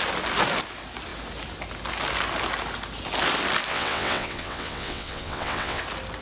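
Thin plastic sheeting crinkling and rustling as it is lifted, shaken out and laid down by hand, in waves that are loudest at the start and about three and a half seconds in.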